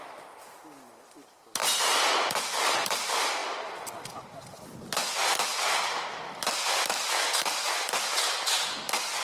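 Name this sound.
pistol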